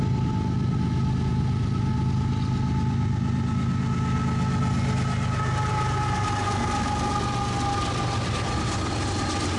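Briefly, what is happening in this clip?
Diesel locomotives of a Norfolk Southern freight train passing close by.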